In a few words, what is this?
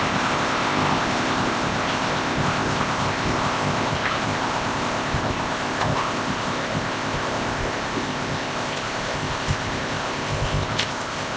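stream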